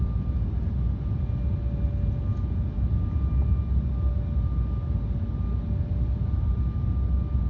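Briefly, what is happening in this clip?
Steady cabin noise inside an Embraer E-Jet airliner on approach with its flaps extended: a dense low rumble of engines and airflow, with a steady whine from the engines.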